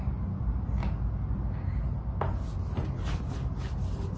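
Wax crayon scribbling on a folded paper airplane: faint, uneven scratchy strokes of colouring, with a low steady hum underneath.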